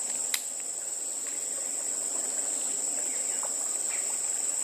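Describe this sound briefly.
Steady high-pitched insect chorus, one continuous shrill tone, with a few brief sharp clicks.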